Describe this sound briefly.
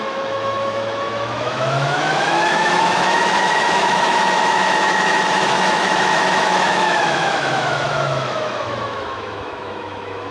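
Dell PowerEdge R710 server's 60 mm Nidec UltraFlo cooling fans spinning up at power-on.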